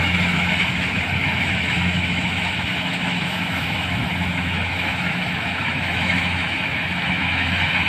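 Kubota combine harvester's diesel engine and machinery running with a steady drone as it cuts and threshes rice.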